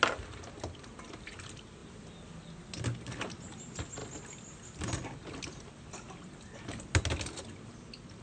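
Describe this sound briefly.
Water sloshing and dripping as small Thai eggplants are washed by hand in a steel bowl of water, with irregular knocks and splashes as handfuls are lifted out and dropped into a plastic colander.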